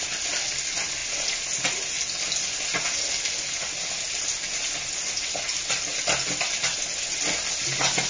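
Young taro leaves being torn by hand as their veins and stalks are stripped away: scattered faint crackling tears over a steady hiss.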